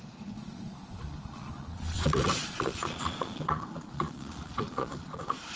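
Hand-held livestock drench gun clicking as it is worked to pump gear oil into a differential: a run of irregular sharp mechanical clicks and knocks starting about one and a half seconds in, the loudest early in the run.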